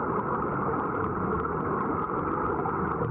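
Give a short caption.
Steady, muffled underwater noise: a dense rumble and hiss with no separate events.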